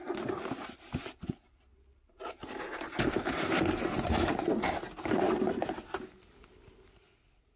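Cardboard mailer box being handled and opened: rustling and scraping of the cardboard with several sharp knocks in the middle, dying away near the end.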